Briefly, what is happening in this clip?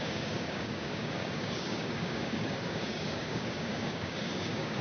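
Steady rushing of water, a stream or waterfall, as an even roar.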